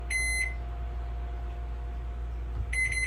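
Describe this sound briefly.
Microwave oven keypad beeping as its buttons are pressed.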